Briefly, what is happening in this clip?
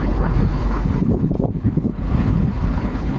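City street ambience: road traffic and people's voices in the background.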